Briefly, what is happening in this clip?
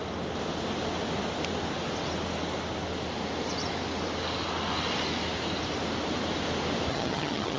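Deutz-Fahr Agrotron 180.7 tractor's six-cylinder diesel running steadily under load while it pulls a power harrow and seed drill, a constant low engine hum under an even hiss.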